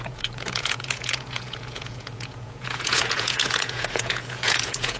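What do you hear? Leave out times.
Close-miked eating: a paper burger wrapper crinkling while a fried chicken burger is bitten and chewed. There are scattered small crackles.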